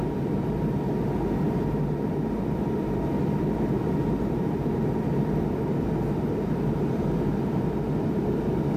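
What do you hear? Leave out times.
Steady cabin noise inside an MD-88 airliner descending on approach: a deep, even rush of airflow and engines, with a faint steady whine above it.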